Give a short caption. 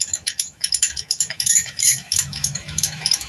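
Metal hand tools clinking and knocking as a spark plug socket is fitted.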